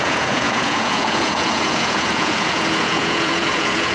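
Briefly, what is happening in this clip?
Steady road traffic noise.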